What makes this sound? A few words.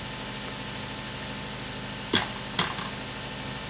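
machine hum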